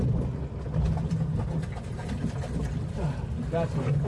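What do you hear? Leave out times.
Wind on the microphone and water moving around a small boat's hull, with scattered short knocks.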